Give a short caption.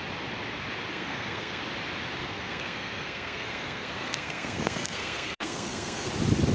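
Ocean surf washing onto a rocky beach: a steady, even rushing hiss.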